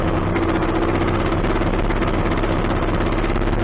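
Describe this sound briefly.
Trail dirt bike engine running steadily at low revs, very loud and close to the bike-mounted camera.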